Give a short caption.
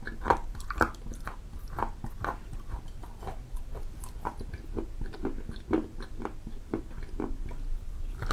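Close-up biting and chewing of a piece of 'Anonim' edible clay: repeated crisp crunches and small crackles as it breaks up between the teeth.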